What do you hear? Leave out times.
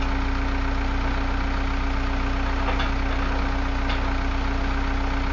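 Turbocharged telehandler engine running steadily.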